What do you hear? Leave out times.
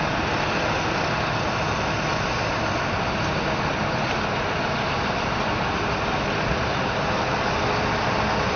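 Large mobile crane's diesel engine running steadily.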